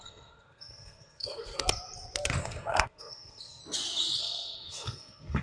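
Basketball bouncing on a hardwood gym floor several times, each bounce echoing in the large hall, with short high squeaks of sneakers on the court.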